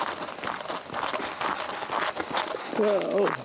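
Footsteps crunching on a gravel trail scattered with dry leaves, at a walking pace. A short vocal sound, a voice or laugh, comes about three seconds in.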